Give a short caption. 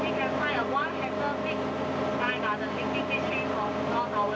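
Engine of a DUKW amphibious tour vehicle running steadily while afloat, a constant drone, with people's voices faintly in the background.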